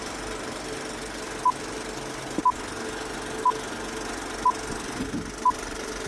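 Film countdown leader effect: a steady whirr and hiss of an old film projector, with a short high beep once a second as each number counts down, beginning about one and a half seconds in.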